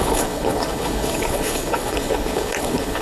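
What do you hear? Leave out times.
Close-up chewing of a bite of toasted sub sandwich.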